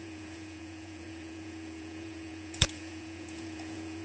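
Computer mouse click, one sharp click a little under three seconds in, over a faint steady electrical hum.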